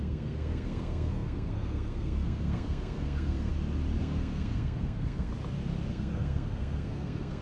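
Steady low rumble of wind buffeting the camera's microphone.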